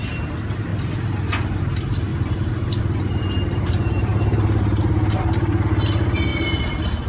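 A motor vehicle engine running with a low steady hum, growing louder about halfway through and easing off near the end.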